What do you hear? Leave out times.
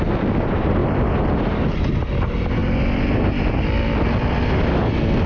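Motorcycle engine running steadily under way, its pitch rising and falling a little.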